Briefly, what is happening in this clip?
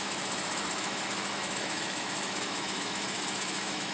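An engine running steadily at an even speed, with a steady high-pitched hiss over it.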